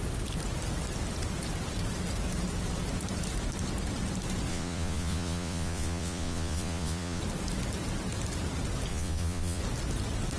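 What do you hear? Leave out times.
Rain ambience: a steady hiss of rainfall with many small drop ticks.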